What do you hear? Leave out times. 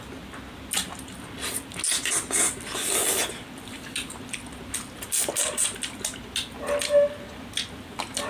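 Close-up eating sounds of two people eating fish curry and rice by hand: wet mouth smacks, lip clicks and chewing, in irregular sharp clicks.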